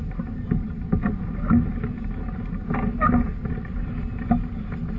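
Wind buffeting the microphone of a camera mounted on a hang glider's wing, with a few sharp knocks and rattles from the glider as it is held on the launch, the loudest about one and three-quarter seconds in and a cluster around three seconds.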